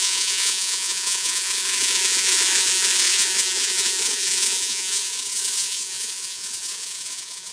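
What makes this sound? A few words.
cooking pot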